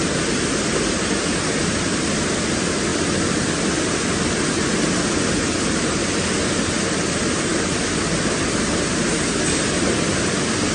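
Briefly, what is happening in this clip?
Sleeve-labelling line with a steam shrink tunnel running: a steady, even rushing noise with no distinct rhythm or tone.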